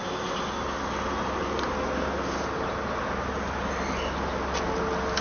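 Steady low hum under a faint even background hiss, with a couple of faint ticks.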